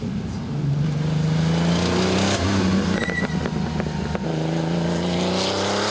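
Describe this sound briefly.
An air-cooled Porsche 911 flat-six rally car at full throttle, its engine note climbing through the revs again and again with a quick drop at each gear change, loudest as it comes close.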